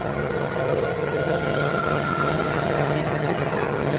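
Indoor dark ride vehicle running steadily along its track, a continuous noise with a low rumble and a faint held tone through the middle.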